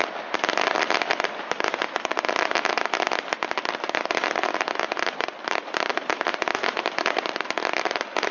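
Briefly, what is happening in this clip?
Aerial firework shells bursting in a fast, dense run of loud bangs and crackling reports.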